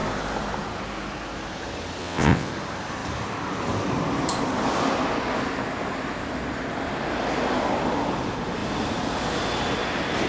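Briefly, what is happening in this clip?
Motor vehicles passing, the sound rising and fading several times.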